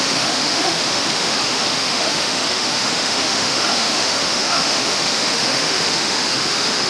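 White water of the Düden River rushing over rocks at the falls: a loud, steady rush of water.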